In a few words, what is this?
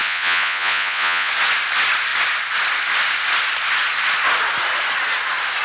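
audience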